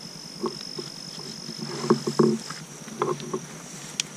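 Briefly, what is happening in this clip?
Footsteps pushing through tall grass and brush on soft, swampy ground.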